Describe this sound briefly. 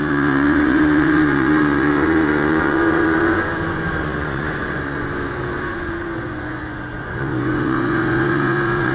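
Brixton BX 125 R's single-cylinder 125 cc engine, heard from the rider's seat. First it holds a steady high pitch under heavy wind noise.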